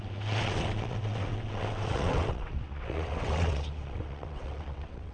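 The 2022 Nissan Armada's 5.6-litre V8 running with a steady low hum as it pulls up a loose off-road climb with traction control off, under three surges of rushing noise about a second and a half apart.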